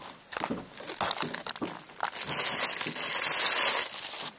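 Plastic packaging crinkling as it is handled and pulled open, with one sharp click about a second in and a longer stretch of crackling in the second half.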